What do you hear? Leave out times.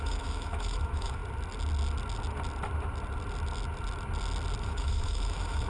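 Steady low rumble of engine, tyre and road noise heard inside the cabin of a manual-gearbox BMW sedan cruising along a road.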